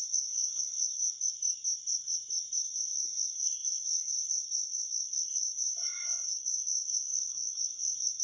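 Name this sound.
cricket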